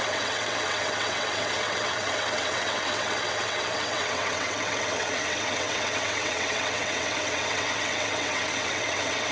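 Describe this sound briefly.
Milling machine running steadily with a small end mill in the spindle over an aluminium cylinder block: a constant hum with a whine of steady tones.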